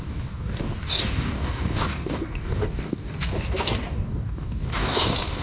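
Wind rumbling on the microphone while a hooked striped bass thrashes and splashes at the water's surface as it is reeled in. There are sharp splashes about half a second in and again near the end.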